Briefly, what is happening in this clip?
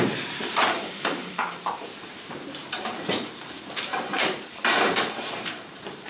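Wooden box props and a board being moved and set down: a dozen or so sharp knocks and bumps at uneven intervals, with lighter clatter between them.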